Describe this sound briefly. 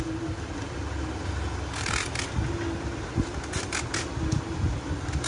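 Hand vegetable peeler scraping the skin and ridges off a ridge gourd in short runs of quick strokes, several times over, above a steady low rumble.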